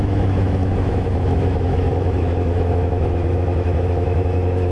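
Sport motorcycle engine running through a homemade tin-can exhaust, loud and at a steady cruise with an even, unchanging note.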